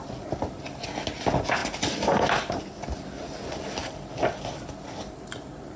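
Page of a paper picture book being turned by hand: a few soft paper rustles and light handling clicks, loudest about one and a half to two seconds in, with a smaller rustle near the end.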